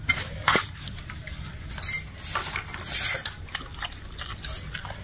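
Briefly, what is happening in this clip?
Eating sounds: fish curry and rice squished and mixed by hand, and chewed with wet mouth smacks, a scatter of short clicks and squelches over a low steady hum.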